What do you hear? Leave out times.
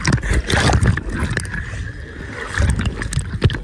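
Muffled water sounds heard from below the surface: a low, uneven rumble of water moving and sloshing, with many irregular clicks and crackles scattered through it.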